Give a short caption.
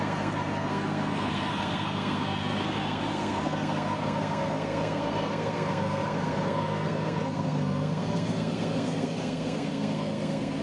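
Diesel engines of a farm tractor and a JCB backhoe loader running steadily at idle and low revs, the engine note shifting several times.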